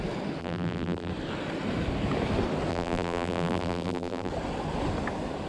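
Sea waves washing against a rocky shore, with wind buffeting the microphone and a few faint clicks.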